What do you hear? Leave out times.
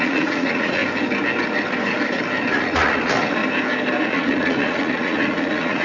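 Stand mixer motor running steadily.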